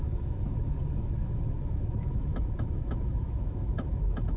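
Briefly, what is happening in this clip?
Low, steady rumble of a car's engine and road noise heard from inside the cabin, creeping in slow traffic and swelling and easing slowly in loudness, with scattered light ticks.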